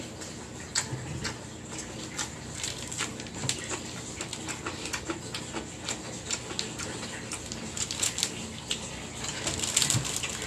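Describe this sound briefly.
A person eating noodles.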